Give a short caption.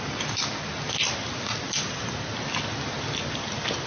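Close-miked mouth sounds of chewing a bite of syrup-soaked lemon ricotta pancake, broken by about eight sharp, short clicks spread through the stretch.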